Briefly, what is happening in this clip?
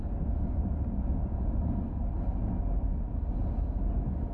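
Passenger train running at speed, heard from inside the carriage: a steady rumble of wheels on the rails.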